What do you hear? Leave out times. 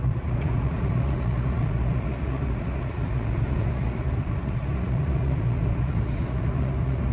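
Road and engine noise heard inside a Honda Civic's cabin while cruising on a highway at about 50 mph, a steady low rumble.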